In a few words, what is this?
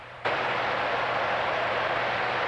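applause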